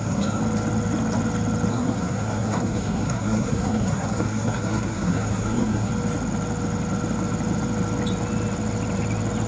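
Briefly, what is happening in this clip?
Hitachi excavator's diesel engine running under load with clanking from its steel tracks as it climbs a slippery, muddy slope.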